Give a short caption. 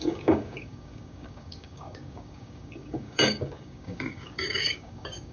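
Spoon clinking against a bowl of cereal, about a dozen sharp, irregular clicks, with a few short crunchy bursts of the cereal (Cinnamon Toast Crunch mixed with Raisin Bran) being scooped and eaten.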